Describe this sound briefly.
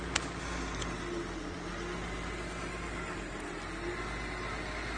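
Motorcycle engine running steadily, a low rumble with a hum of a few deep tones.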